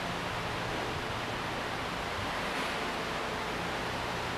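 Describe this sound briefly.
A 2013 Cadillac SRX's 3.6 L V6 idling, a steady low hum under an even rushing noise.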